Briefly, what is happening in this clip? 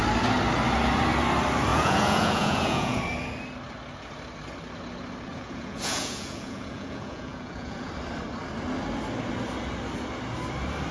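Mack LR front-load garbage truck with a Curotto Can arm: the engine runs hard with rising pitch as the arm cycles.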